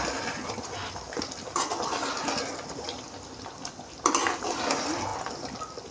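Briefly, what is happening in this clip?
A steel spoon stirring chicken pieces in thick masala in a metal pan, scraping and clinking against the pan.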